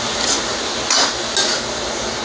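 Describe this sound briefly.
Metal spatula scraping and clinking against a metal kadai as chopped amaranth leaves are stirred: a series of irregular strokes.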